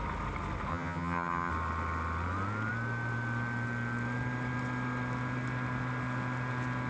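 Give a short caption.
Skywalker RC plane's electric motor and propeller whining over rushing air.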